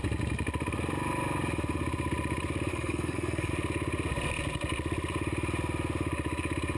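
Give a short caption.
Kawasaki KLR dual-sport motorcycle's single-cylinder engine running steadily under way on a rough dirt road, heard close from the bike itself, with a few sharp clatters over bumps.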